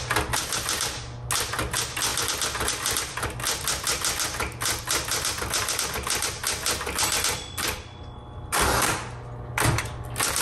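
Smith-Corona Electra 210 electric typewriter being typed on in quick runs of sharp key strikes over the steady low hum of its running motor. The typing pauses for about a second a little past the middle, then a few more strikes follow.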